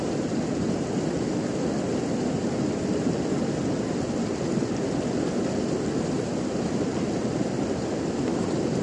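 A steady, even rushing noise of the open outdoors, with no distinct events.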